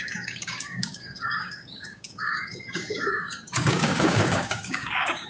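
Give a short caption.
House crows feeding on grain on concrete: scattered light taps of beaks pecking the ground.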